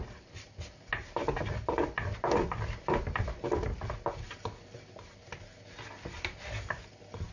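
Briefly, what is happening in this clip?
Hands and a long, thin wooden rolling pin working gözleme dough on a wooden board.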